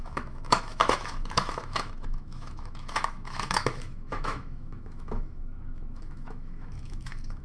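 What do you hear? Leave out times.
Trading cards and their packaging being handled on a counter: crinkling, tearing and rustling in irregular bursts of short noises.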